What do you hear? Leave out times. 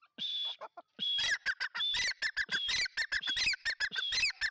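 A grey francolin (teetar) calling: a single note.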